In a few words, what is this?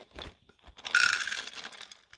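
plastic bag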